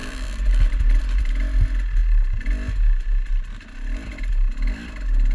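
Dirt bike engine revving up and down over and over while riding across rough ground, with a heavy low rumble and several knocks and clatters from the bike bouncing.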